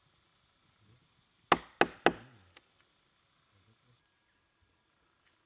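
Three sharp knocks on wood in quick succession about two seconds in, followed by a fainter fourth, as the wooden shield is worked. A steady high insect drone runs underneath.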